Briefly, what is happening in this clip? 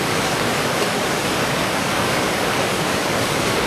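Steady, even noise of a fish-processing line's conveyors and machinery running, with a faint high whine held throughout and no distinct knocks or rhythm.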